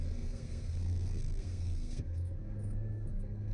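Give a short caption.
Car engine running with a steady low rumble, heard from inside the car's cabin.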